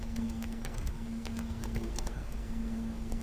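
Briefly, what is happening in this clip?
Typing on a computer keyboard: quick, irregular key clicks, with a faint steady low hum underneath.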